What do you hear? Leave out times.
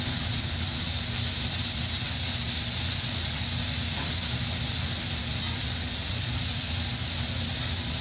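Vegetables, steak, shrimp and salmon sizzling steadily on a hot hibachi griddle.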